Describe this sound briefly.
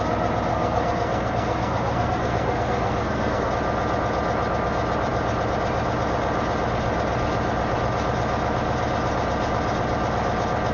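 Class 66 locomotive's two-stroke V12 diesel engine heard from inside the cab.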